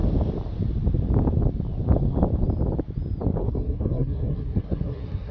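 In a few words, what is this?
wind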